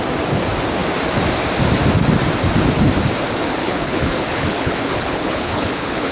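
Hurricane wind rushing steadily through palm fronds, with gusts buffeting the microphone in low rumbles that swell about one and a half to two and a half seconds in.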